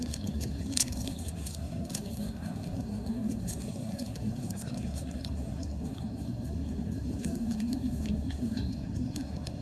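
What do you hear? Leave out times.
Groundhog chewing peanuts: scattered sharp crunching clicks.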